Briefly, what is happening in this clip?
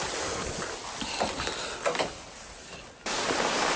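Soft ticks and rustling over a faint hiss that fades down.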